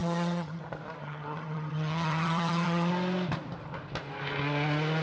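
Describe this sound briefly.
A World Rally Car's turbocharged four-cylinder engine at full throttle, its revs climbing and dropping back over and over as it shifts through the gears and eases for corners, swelling louder and fading several times.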